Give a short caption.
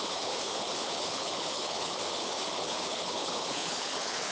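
Small woodland waterfall running high after days of rain, its water cascading over boulders in a steady full rush.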